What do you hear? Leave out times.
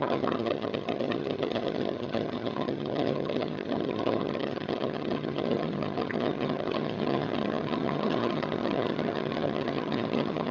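Water at a full rolling boil bubbling steadily in a stainless steel pot of eggs, with a fast, constant ticking running through the bubbling.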